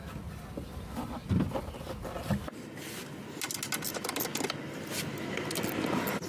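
A few knocks from plastic dash trim being handled, then a ratchet wrench clicking in quick runs about three and a half seconds in, with more scattered clicks after, as the 10 mm bolts under the dash are undone.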